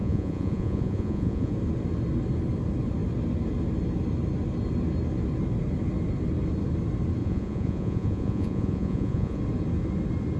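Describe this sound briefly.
Boeing 767-300ER's twin turbofan engines at takeoff thrust, heard inside the cabin beside the wing: a loud, steady roar with a faint high whine running through the takeoff roll, liftoff and initial climb.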